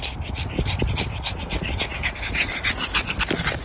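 A Pekingese dog panting quickly and evenly, close by.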